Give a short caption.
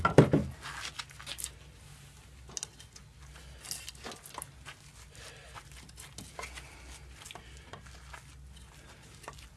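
Rubber mallet striking the spine of an XC75 carbon-steel neck knife, batoning it into wood.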